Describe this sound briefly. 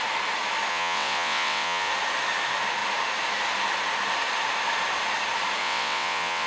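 Construction heat gun blowing a steady stream of hot air, heating the LED board of a lamp for repair.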